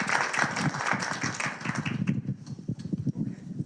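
Audience applauding, the clapping dying away about two seconds in, then scattered knocks and a low murmur as the room breaks up.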